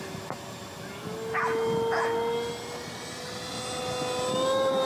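Brushless electric motor and propeller of a small RC aerobatic airplane whining faintly in flight, the pitch stepping up about a second in as it speeds up and then holding steady. Two short noisy bursts come about a second and a half and two seconds in.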